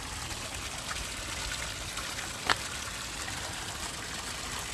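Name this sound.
stream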